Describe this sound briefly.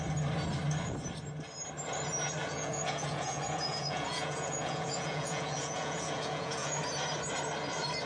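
Komatsu crawler dozer's diesel engine running steadily under load as it drags a deep plow through the soil.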